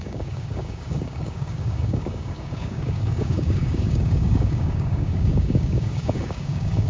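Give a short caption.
Fishing boat's engine running steadily with a low hum, water washing along the hull.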